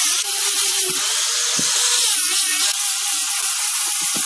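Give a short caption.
Large wood lathe running with a tool cutting the spinning wood: a steady motor whine that wavers up and down in a regular pattern over the hiss of the cut.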